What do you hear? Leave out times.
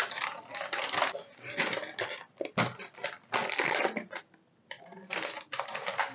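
Brown paper sewing pattern faintly rustling and crinkling in short, irregular spurts as it is folded and lifted by hand.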